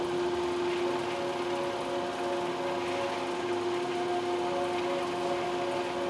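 Spindle drive of a Litton glass-working lathe running steadily at about 60–65 RPM: a steady motor hum of several even tones, which shifts onto a new, stronger pitch just after the start.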